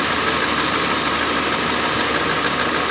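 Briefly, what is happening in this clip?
Heavy diesel machinery running close by with a loud hiss.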